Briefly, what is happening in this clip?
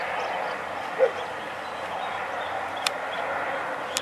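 Outdoor ambience: a steady background hiss with faint bird chirps.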